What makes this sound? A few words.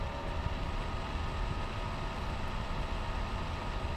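voice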